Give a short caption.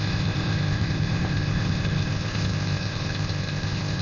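Small 4 hp four-stroke outboard motor idling steadily.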